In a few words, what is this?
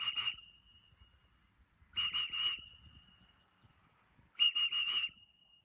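whistle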